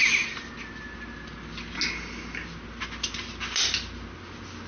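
Handling of a cordless screwdriver and its parts: a short rasping burst just after the start, then a few sharp clicks, the loudest about three and a half seconds in.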